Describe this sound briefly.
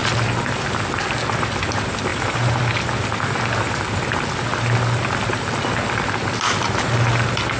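A pot of pumpkin chunks and pandan leaves at a rolling boil on a gas burner, the water bubbling steadily.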